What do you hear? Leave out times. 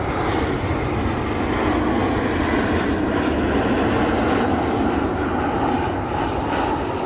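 Distant roar of a four-engine jet airliner flying high overhead at cruise altitude.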